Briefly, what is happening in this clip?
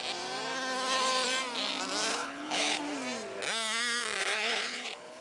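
Twin-cylinder two-stroke engine of a 1/5-scale RC Baja buggy revving up and backing off over and over as it is driven, its pitch rising and falling with the throttle.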